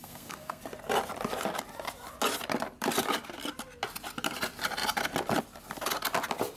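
Cardboard packaging rustling and scraping as hands pull packing out of a cardboard box, in a string of short, sharp crinkling strokes.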